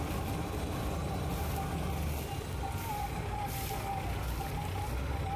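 Gahir self-propelled combine harvester running steadily while harvesting wheat: a deep engine drone with a thin steady whine above it.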